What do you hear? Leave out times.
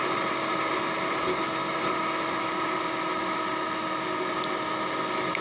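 Honda Ruckus scooter's small four-stroke single-cylinder engine running steadily at cruising speed, with road and wind rush.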